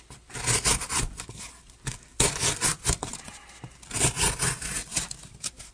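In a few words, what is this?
knife cutting cardboard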